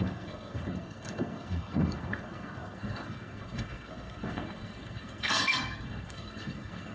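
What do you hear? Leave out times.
Metal pots and pans clanking on a gas stovetop.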